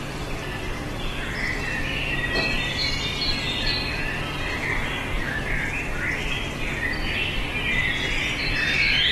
Innstraße, Innsbruck, Österreich - Tropical St. Nikolaus Bird a lot
vogelweide, waltherpark, st. Nikolaus, mariahilf, innsbruck, stadtpotentiale 2017, bird lab, mapping waltherpark realities, kulturverein vogelweide, morgenstimmung vogelgezwitscher, bird birds birds, tropical innsbruck
Innsbruck, Austria, 19 June